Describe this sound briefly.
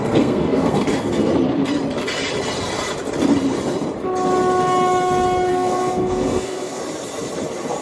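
Passenger coaches of an express train rolling past, wheels clattering over the rail joints.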